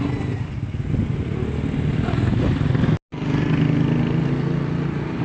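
A vehicle engine running steadily with a low hum. The sound drops out for a moment about three seconds in, then the engine continues.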